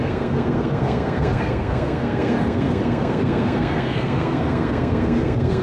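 Passenger train starting to move out of a station, heard from the open coach door: a steady low rumble from the coach, with voices of people on the platform mixed in.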